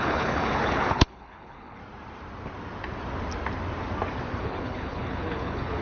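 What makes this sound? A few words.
traffic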